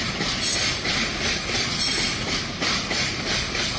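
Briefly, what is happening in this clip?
A long freight train of railway tank wagons rolling past, its wheels clattering over the rail joints in a rapid, even clickety-clack.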